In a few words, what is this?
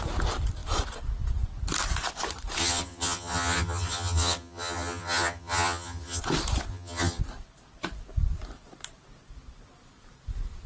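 paper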